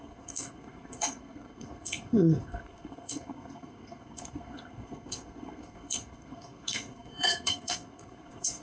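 Kitten chewing a treat: small, sharp crunching clicks at an irregular pace of about one a second, with a quick cluster of louder ones about seven seconds in. A brief low sound falls in pitch about two seconds in.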